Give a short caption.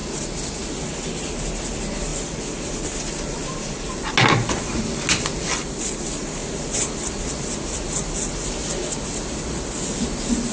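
Food prep on a wooden cutting board.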